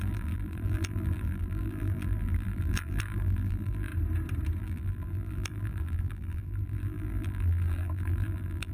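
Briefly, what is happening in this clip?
Steady, loud wind rumble and road vibration picked up by a seat-post-mounted GoPro Hero 2 on a moving bicycle, with scattered small clicks and knocks from bumps in the pavement.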